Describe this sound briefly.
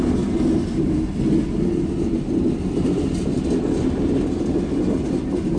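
Covered hopper grain cars of a freight train rolling past, a steady noise of steel wheels on rail that keeps up without let-up.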